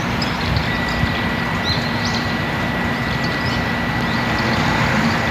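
Outdoor ambience in heavy wet snowfall: a steady hiss with scattered small taps and drips. Faint high chirps come and go, and a thin steady high tone sounds from about a second in until near the end.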